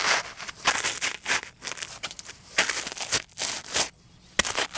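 Hard pretzels crunching and crackling as Breather Wright side-zip dress boots stomp and grind them. It comes as an irregular run of crushing crunches a few tenths of a second apart, with a short lull about four seconds in, then a sharp snap and more crunching.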